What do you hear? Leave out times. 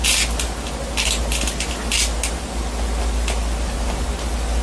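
Sucking a partly melted Slurpee up a straw in one long go: a string of short, irregular slurps, one a little longer than the rest.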